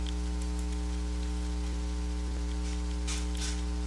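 Steady low electrical mains hum with a ladder of overtones, picked up by the recording setup. A few faint clicks and a brief soft hiss about three seconds in sit on top of it.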